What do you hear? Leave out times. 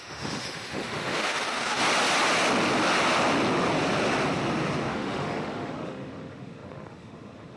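Carrier jet engines at high power on a flight deck, in several cut-together shots.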